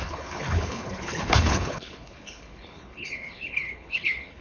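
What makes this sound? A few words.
rain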